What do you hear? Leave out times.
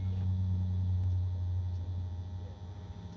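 Cabin drone of a Saab 340B turboprop during engine start.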